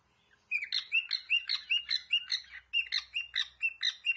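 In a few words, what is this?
cockatiel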